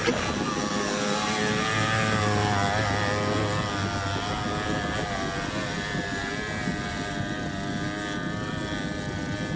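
Quad bike (ATV) engine revving under load on a steep sandy hill climb, its pitch rising and falling with the throttle.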